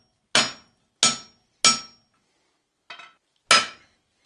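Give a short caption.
Hand hammer striking a hot iron bar on the anvil and over a hardy tool, with sharp ringing blows.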